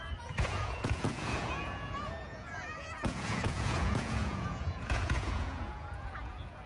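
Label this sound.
fireworks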